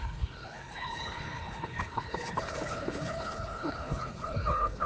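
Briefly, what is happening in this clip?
Ayam Cemani roosters crowing, their long held calls overlapping, with short clucks between them.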